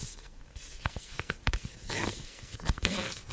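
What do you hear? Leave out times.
Long fingernails tapping and scratching on a sheet-mask pouch, the packet crinkling under the fingers: a fast, uneven run of sharp taps with rustling in between.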